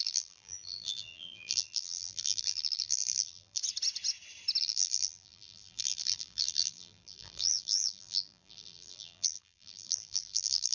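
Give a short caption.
Olive-backed sunbird singing hard.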